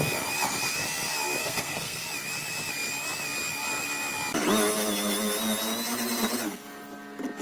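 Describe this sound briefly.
Handheld electric drill with a Forstner bit boring into wood.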